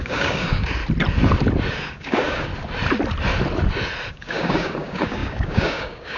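Kayak being paddled: paddle blades dipping and pulling through the water in irregular splashes, with water sloshing against the hull.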